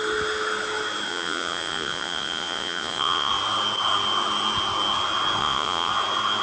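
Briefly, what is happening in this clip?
Handheld rotary tool running with a steady high whine while its small buffing wheel rubs against the rusty iron of an old lock, giving a hiss under the whine.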